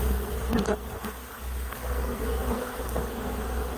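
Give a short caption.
Honeybees buzzing in a steady hum as they are shaken off a brood frame into a plastic bin.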